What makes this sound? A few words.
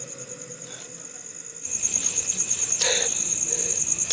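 cricket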